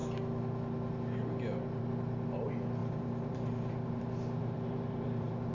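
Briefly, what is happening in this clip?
Detroit Diesel 6V92 two-stroke V6 diesel of a 1991 Orion I transit bus running steadily at an even engine speed, heard from inside the passenger cabin.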